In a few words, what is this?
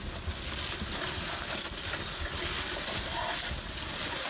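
plastic bag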